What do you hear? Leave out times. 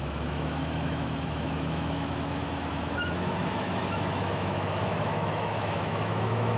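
Deutz-Fahr Agrotron tractor's diesel engine running under load as it pulls a slurry tanker through soft mud, its pitch shifting as it works.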